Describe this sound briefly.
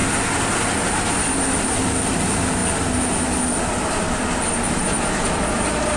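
Steady drone of a Renault truck's diesel engine and tyre noise heard from inside the cab while cruising at about 60–70 km/h on the highway.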